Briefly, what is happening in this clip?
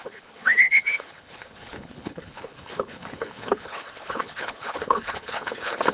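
A puppy panting and moving about close to the microphone, with rustling and handling noise throughout.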